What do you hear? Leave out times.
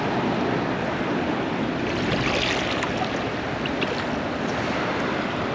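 Steady rushing wind and small waves lapping at shoreline rocks.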